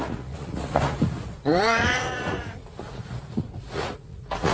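Cat meowing once about two seconds in: one long meow that rises in pitch and then levels off.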